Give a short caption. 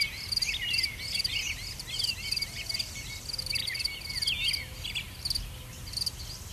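Crickets chirping in a steady, evenly pulsing rhythm, with small birds twittering over them and a low steady rumble underneath.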